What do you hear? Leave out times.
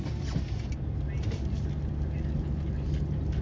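Car engine and tyre noise heard from inside the cabin while driving slowly on snow-covered streets: a steady low hum.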